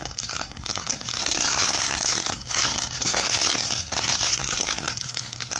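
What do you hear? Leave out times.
Clear plastic packaging bag crinkling in repeated swells as a foam squishy toy is squeezed inside it.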